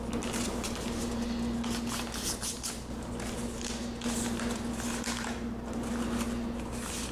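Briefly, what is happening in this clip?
A sheet of lined notebook paper being folded by hand: irregular rustling and crinkling, with sharper swishes as folds are pressed flat. A steady low hum runs underneath.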